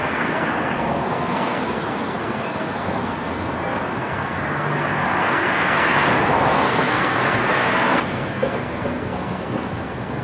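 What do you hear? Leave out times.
Demolition-site noise from tracked excavators working over broken concrete: their diesel engines run steadily under clattering rubble.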